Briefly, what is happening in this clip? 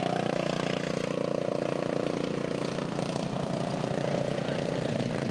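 Racing lawn mower's engine running hard, its pitch rising and falling again and again as the throttle opens and eases.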